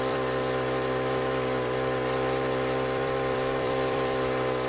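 Small gas engine of a motorized ride-on cooler running at a steady speed while riding, a constant buzzing hum.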